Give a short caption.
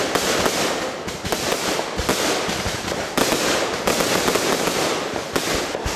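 1.3G Electrical Storm firework cake firing a rapid, continuous barrage of shots and bursting shells with crackle.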